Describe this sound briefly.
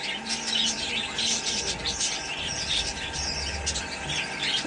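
Budgerigars chattering: a dense, continuous stream of rapid chirps, warbles and squeaky notes from several birds.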